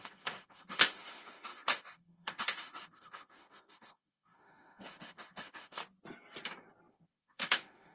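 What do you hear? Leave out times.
Paint brush scrubbing and dabbing oil paint on a stretched canvas on an easel: irregular scratchy strokes and sharp taps.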